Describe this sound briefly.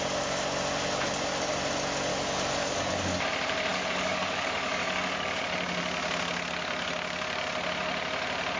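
Massey Ferguson tractor engine running steadily while it powers a wheat thresher.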